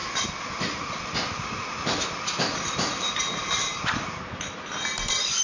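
Red-painted metal motorcycle shock absorber cover tubes being picked up and set down on a cloth-covered floor, with irregular knocks and short ringing clinks as they touch one another; the sharpest clink comes near the end. A faint steady whine sits underneath for the first half.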